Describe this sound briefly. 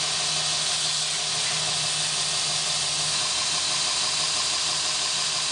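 Belt grinder running steadily.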